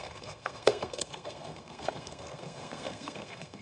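Cardboard boxes and packaging being handled: scattered taps, scrapes and rustles, with one sharp knock about a second in.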